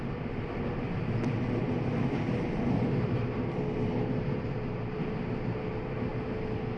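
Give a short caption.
Kobe Electric Railway electric train running along the track in a tunnel, heard from inside the rear cab: a steady rumble of wheels on rails.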